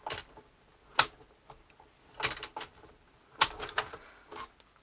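Hand-cranked die-cutting and embossing machine giving a handful of separate plastic clicks and knocks as the stack of plates and embossing folder is worked into its rollers.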